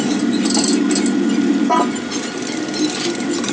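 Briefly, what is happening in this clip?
A metal spoon or ladle clinking and knocking against a cooking pot of gravy as it cooks on the stove. The sharp clinks come irregularly.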